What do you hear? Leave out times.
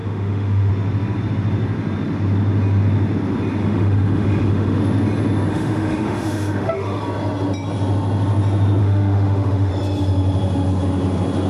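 The lead diesel locomotive's air horn of a CSX freight train sounds two long chords as it approaches.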